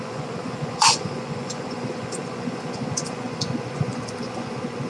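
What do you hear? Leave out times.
Computer keyboard being typed on: scattered light key clicks.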